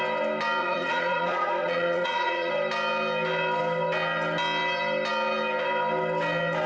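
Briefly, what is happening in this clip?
Swinging bronze church bells ringing in full peal, their clapper strikes coming thick and overlapping into one continuous ringing.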